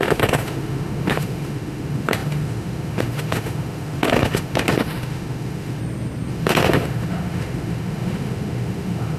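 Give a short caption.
Spotted doves fighting on the ground, their wings striking in sharp slaps. The slaps come irregularly, about a dozen of them, some in quick clusters.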